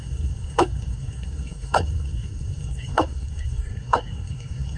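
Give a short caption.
Watercock calling.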